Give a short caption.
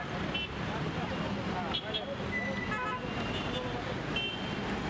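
Busy street traffic running steadily.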